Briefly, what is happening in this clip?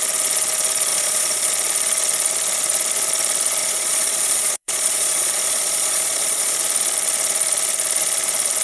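Film projector running.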